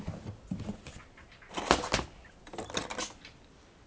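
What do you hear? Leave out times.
Scattered clatter, clicks and knocks of materials being handled and set down.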